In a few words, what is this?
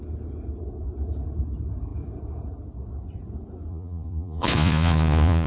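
explosion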